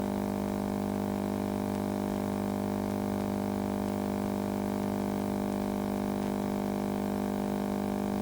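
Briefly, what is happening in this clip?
A steady low hum made of many held tones, strongest in the low register, unchanging throughout.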